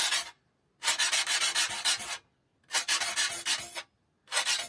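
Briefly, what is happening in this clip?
A steel file rasping across the teeth of a hand saw clamped in wooden jaws, the strokes of saw sharpening.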